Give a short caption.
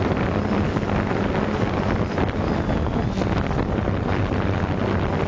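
Multirotor drone's motors and propellers humming steadily close to the microphone, with wind noise on the microphone.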